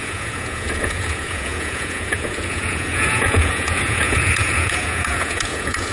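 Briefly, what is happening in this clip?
Skateboard wheels rolling over city asphalt: a steady low rumble with wind buffeting the microphone.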